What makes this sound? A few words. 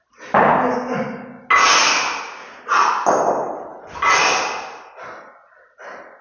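breathing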